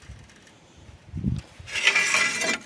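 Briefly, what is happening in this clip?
Short length of steel rail being levered by hand in a steel bending jig to put a curve back into it.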